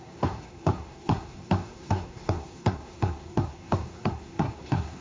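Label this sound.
washing machine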